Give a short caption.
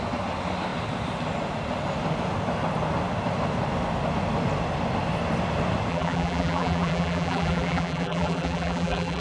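A freight train of Hoki 100 hopper wagons hauled by a DD56 diesel locomotive runs past, a steady loud rumble of engine and wheels on rail.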